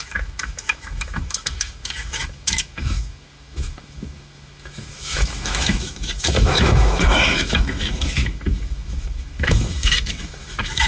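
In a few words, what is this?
plastic bracket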